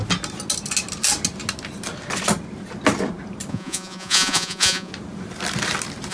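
Plates of a manual capsule-filling machine being fitted onto their guide pins, clicking and knocking together in a scattered series of sharp taps, two of the loudest close together past the middle.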